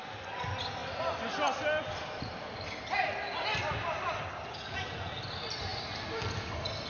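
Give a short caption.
Basketball dribbled on a hardwood gym floor.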